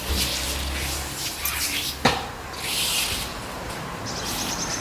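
Magnet-fishing rope being handled with gloved hands, with hissing rustles as it is paid out, and one sharp knock about two seconds in.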